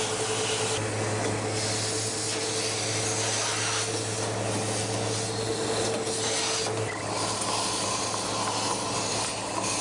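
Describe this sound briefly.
Upright vacuum cleaner running with its hose wand, sucking up drilled metal shavings: a steady rush of air over a low motor hum.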